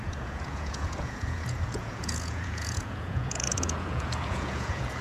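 Wind rumbling on the microphone, with a few short clusters of high ticks near the middle.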